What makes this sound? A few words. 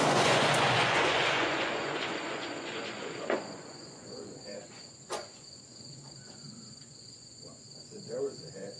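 rifle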